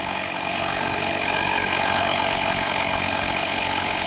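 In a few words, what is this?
tire inflator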